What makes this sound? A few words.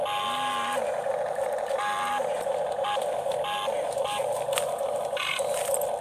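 toy excavator motor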